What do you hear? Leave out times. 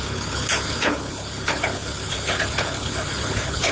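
Tractor engine idling, with several sharp metallic clanks as the trailer's drawbar is coupled to the tractor hitch.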